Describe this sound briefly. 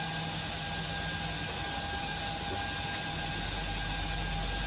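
HP ProLiant DL380p G8 rack server's cooling fans running with a steady whir and several fixed whining tones.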